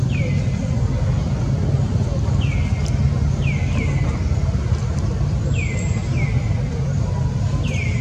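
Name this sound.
animal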